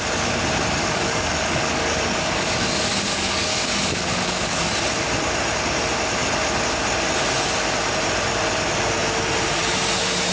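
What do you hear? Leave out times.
Steady engine running at idle from tree-removal machinery, with an even hiss over it and no marked rise or fall in level.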